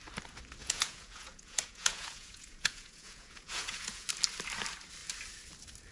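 Dry twigs and small branches of a fallen limb snapping with a string of sharp cracks as it is broken up and lifted, over crunching snow and rustling brush.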